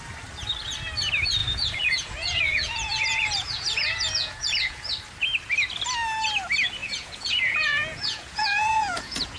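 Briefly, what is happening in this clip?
Young chicks peeping continuously in rapid, short, high chirps.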